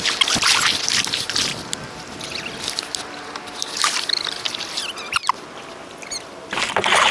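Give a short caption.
Kayak paddle strokes splashing and dripping in the water, irregular.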